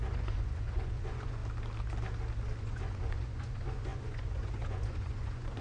kyoto - scent of rain and honeyed old wood
Kyoto, Kyoto Prefecture, Japan, 31 October 2014, 20:21